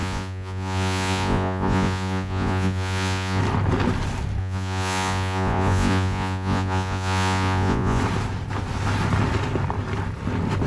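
A sponge soaked in detergent foam, squeezed and kneaded in rubber-gloved hands. It gives wet, squelching foam-and-water sounds, swelling with each squeeze about once a second.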